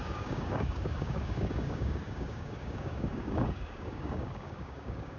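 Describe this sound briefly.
Dense street traffic of motorbikes and cars running close by, with wind rumbling on the microphone.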